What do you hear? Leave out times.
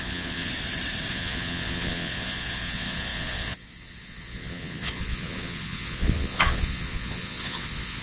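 Diced onion, garlic and carrots sizzling in a small camping pot over a canister gas stove, with a wooden spatula tapping and scraping the pot as it stirs.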